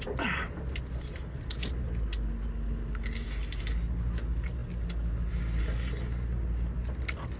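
Shrimp shells cracking and crunching as they are peeled by hand and chewed close to the microphone, many sharp irregular clicks over a steady low rumble.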